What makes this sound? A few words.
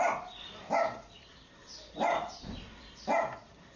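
dog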